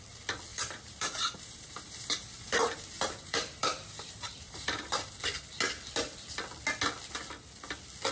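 Metal spatula scraping and clinking against a stainless steel pan as rice with vegetables is stir-fried, in irregular strokes about two or three a second, over a faint sizzle of the frying rice.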